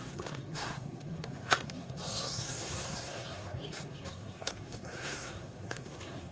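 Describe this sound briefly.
Hands raking and scooping gritty, crumbly red dirt in a tub: a grainy crunching rustle in repeated strokes, with sharp clicks of small stones and grains.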